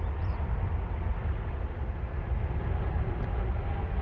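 Jet airliner's engines rumbling loudly as it passes on the runway, with a faint whine that slowly falls in pitch.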